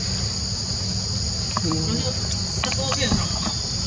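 Steady, high-pitched drone of a forest insect chorus, with a few short calls or voices and a single click in the middle.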